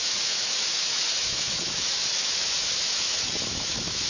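Whitewater rapids rushing steadily, with a low buffeting rumble coming in over the rush about three and a half seconds in.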